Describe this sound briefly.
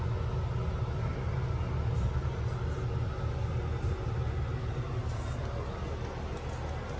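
Steady low rumble of restroom background noise.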